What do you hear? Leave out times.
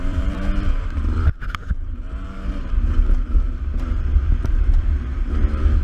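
Beta 300RR two-stroke enduro motorcycle engine revving up and down over and over as it is ridden along a trail, over a heavy low rumble.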